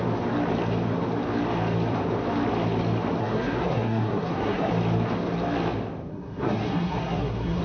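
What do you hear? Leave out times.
Electric motors and rotating rod arms of a home-built motorised kinetic sculpture running, a steady mechanical whirr with a hum and rattle.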